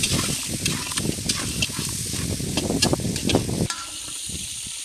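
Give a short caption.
Crabs frying in hot mustard oil in an iron kadai, loud and dense, with a spatula stirring and scraping.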